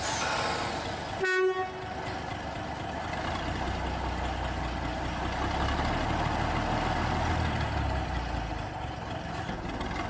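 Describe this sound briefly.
Small narrow-gauge diesel locomotive's engine running as it moves along the track, its low note stepping up and down several times as the throttle is opened and eased.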